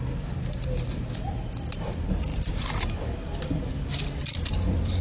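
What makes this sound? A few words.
cable handling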